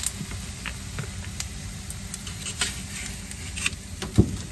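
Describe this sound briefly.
Silicone spatula scraping cooked rice out of a frying pan onto a paper plate.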